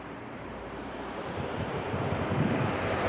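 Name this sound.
traffic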